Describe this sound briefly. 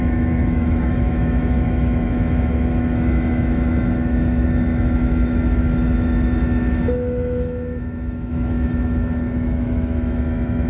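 Airbus A380 cabin noise: a steady drone of jet engines and airflow with a strong low hum.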